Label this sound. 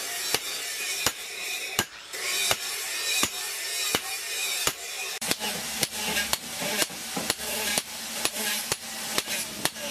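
hammer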